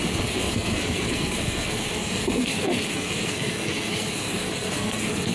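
Steady hiss with a few light clicks and knocks: two close together about two and a half seconds in, and faint ticks near the end.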